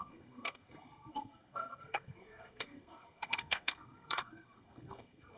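Sharp metallic clicks and taps of a thin steel rod against a disc brake caliper as it is set against the pad retaining pin. A few single clicks, then a quick run of three or four near the middle.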